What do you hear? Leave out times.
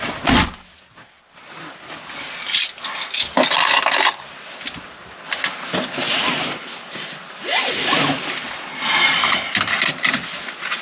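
Handling noises inside a parked car with the engine off: keys jangling, rustling, and scattered clicks as the driver settles into the seat.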